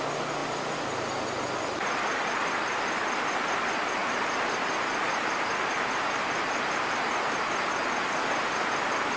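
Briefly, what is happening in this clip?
Steady rush of a flowing river, an even wash of water noise whose tone shifts a few times.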